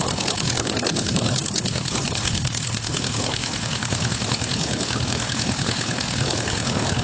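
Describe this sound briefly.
An engine running steadily, with an even low hum under a loud hiss.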